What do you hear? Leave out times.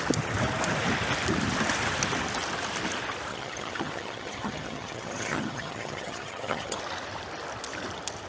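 Rushing water of a creek riffle around a kayak.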